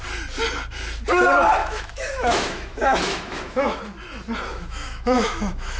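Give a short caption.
A man gasping and groaning in pain: a string of strained, breathy cries with short pauses between them, over a steady low hum.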